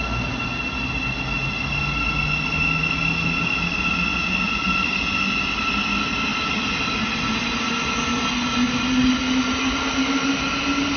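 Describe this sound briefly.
Thameslink Class 700 electric multiple unit pulling away, its traction motors whining in a tone that climbs steadily in pitch as the train gathers speed, with a fainter high whine rising alongside.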